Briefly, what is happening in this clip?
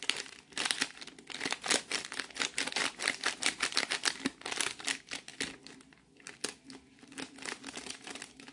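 Plastic-foil sachet of cat milk powder crinkling as a hand shakes and squeezes it to empty the powder into a plastic cup, in spells with a few short pauses.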